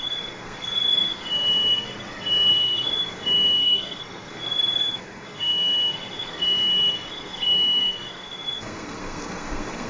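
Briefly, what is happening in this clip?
Smoke alarm beeping in groups of three over a steady higher tone, set off while bacon fries.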